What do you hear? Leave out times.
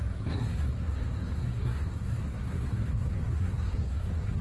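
Tank cars of a long freight train rolling past on the rails: a steady low rumble of wheels on track, with a few short sharp clanks now and then.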